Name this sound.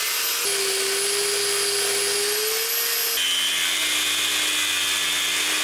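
angle grinder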